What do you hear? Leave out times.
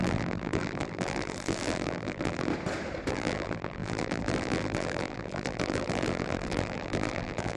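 Many fireworks going off at once: a continuous, dense crackle of sharp bangs, with stretches of hiss.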